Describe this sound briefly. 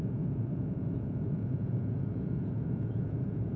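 Steady, loud drone of an Airbus A330-200's engines and airflow heard inside the passenger cabin, a deep rumbling noise with no change in level.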